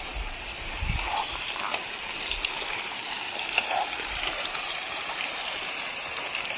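Shallow stream running over rocks, a steady rushing hiss, with a few light clicks scattered through it.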